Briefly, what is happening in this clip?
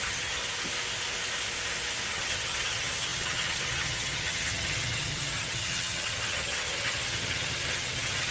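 Potatoes, onion and celery sizzling steadily in hot bacon grease.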